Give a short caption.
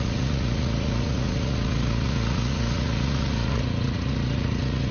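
Gas-engine pressure washer running steadily, with the hiss of its spray wand rinsing down a box truck.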